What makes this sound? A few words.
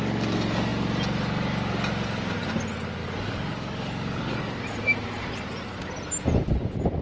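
vehicle engine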